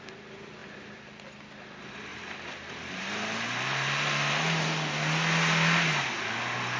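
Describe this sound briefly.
Toyota pickup truck's engine revving hard in repeated surges as the truck ploughs through deep mud, with its tyres spinning and mud spraying.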